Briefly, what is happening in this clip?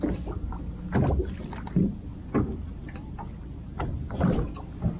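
Water slapping against a small boat's hull, with irregular knocks and taps of fishing gear being handled on board as a hooked grouper is brought alongside.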